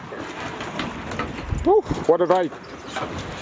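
Speedboat motor running and the propeller churning water as the boat pulls away from the jetty, with short calls of voices at the start and about one and a half seconds in.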